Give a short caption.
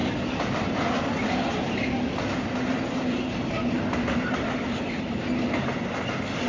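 Freight train's covered wagons rolling past at speed close by: a loud, steady rumble of wheels on the rails with a clatter of wheels over the rail joints.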